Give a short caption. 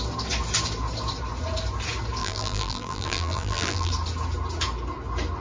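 Hands handling food in a plastic bag at a kitchen counter: scattered light rustles and small clicks over a steady low hum.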